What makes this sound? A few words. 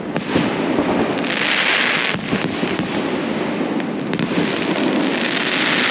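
fireworks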